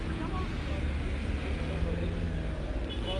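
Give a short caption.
Steady rumble of city road traffic.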